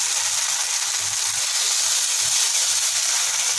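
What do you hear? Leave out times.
Samak-rice and sabudana chila batter sizzling on a hot, lightly oiled tawa as it is poured and spread with a ladle.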